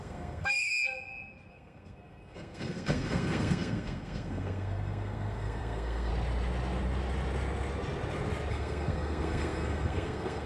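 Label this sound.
freight train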